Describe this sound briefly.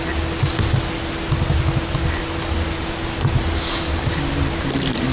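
Computer keyboard being typed on.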